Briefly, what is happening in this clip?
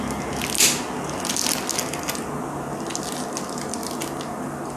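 Plastic packaging and a reflective slap band being handled and unwrapped: soft crinkling and small clicks throughout.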